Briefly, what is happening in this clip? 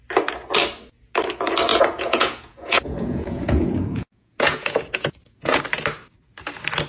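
Plastic-wrapped toiletries and packets crinkling and rustling as they are handled, with sharp clicks and taps as they are set into clear plastic drawer organizers, in a long run of short bursts with brief gaps.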